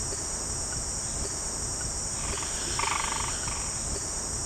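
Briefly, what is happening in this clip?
Steady, high-pitched chorus of rainforest insects.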